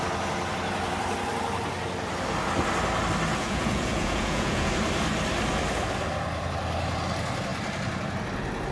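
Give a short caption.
A 1979 Mercedes-Benz NG 2626 truck's diesel engine running with a deep rumble.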